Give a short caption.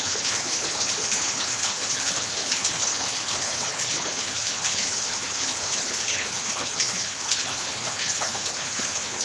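Steady rain falling and pattering on wet ground and tiles.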